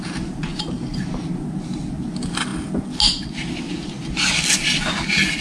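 Carving knife making small, light cuts in a wooden figure. A single sharp click comes about three seconds in, the loudest sound, and the last second and a half is rubbing and scraping as the carving is turned in the gloved hand.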